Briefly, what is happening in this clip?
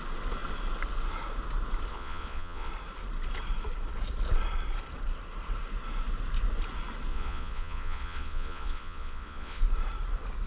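Wind rumbling on the microphone over the wash and lapping of sea water close by as a stand-up paddleboard crosses small ocean swells, with a few small splashes.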